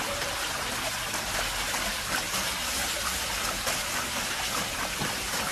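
Steady trickling-water hiss, with faint crackles of aluminium foil being pressed around food.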